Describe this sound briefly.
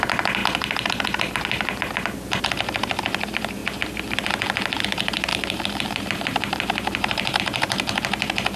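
Mode Eighty tenkeyless mechanical keyboard with stock, lightly pre-lubed Mode Reflex linear switches being typed on quickly: a steady stream of key clacks, broken by a few brief pauses.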